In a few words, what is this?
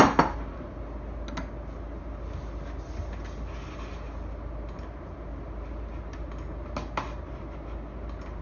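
dishes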